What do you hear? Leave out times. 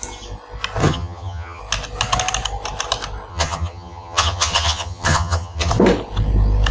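Typing on a computer keyboard.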